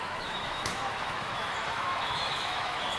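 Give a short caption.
Busy volleyball hall ambience: a steady din of many voices echoing in a large room, with a few sharp volleyball hits and frequent short high-pitched squeaks.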